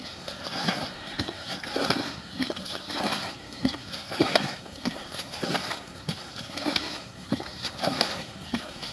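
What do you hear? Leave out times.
Muddy water sloshing and splashing in a shallow flooded paddy field, as a plastic bucket scoops water and pours it out in a quick, irregular series of splashes.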